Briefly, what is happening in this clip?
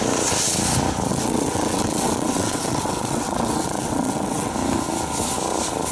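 A nine-week-old kitten purring steadily and continuously while being stroked under the chin.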